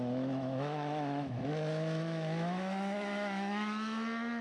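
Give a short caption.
Racing car engines revving hard and lifting off over and over as the cars weave through the slalom's cone chicanes.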